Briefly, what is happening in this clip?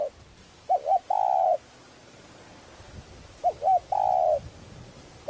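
Spotted dove cooing. It gives a few short groups of coos.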